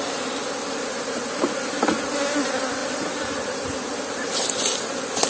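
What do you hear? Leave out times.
Honey bees buzzing around an open wooden hive, a steady low hum, with a few brief knocks.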